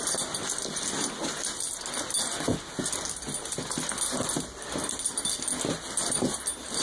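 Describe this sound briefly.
A dog play-wrestling with a person's hand on a rug: dog vocal noises over scuffling, with irregular short knocks and scrapes.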